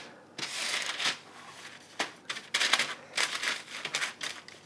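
Baking paper crinkling and rustling in irregular bursts as hands shape bread dough on a lined baking tray.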